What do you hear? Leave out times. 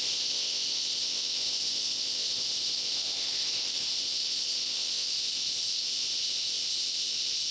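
Steady, high-pitched insect chorus, a continuous dense drone that grows slowly louder.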